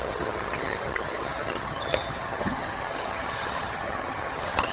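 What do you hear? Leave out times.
A few scattered light clicks and taps of people eating, hands and utensils on plates and bowls, over a faint steady hiss.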